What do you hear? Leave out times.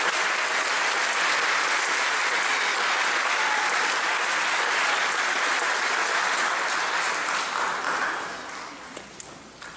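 Large audience applauding in an auditorium.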